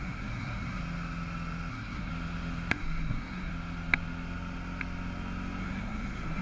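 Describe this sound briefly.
ATV engine running under way on a gravel road.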